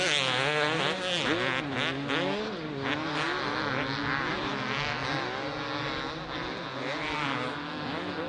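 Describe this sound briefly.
Several two-stroke motocross bikes racing on the track, their engines revving up and down in overlapping, constantly shifting pitches.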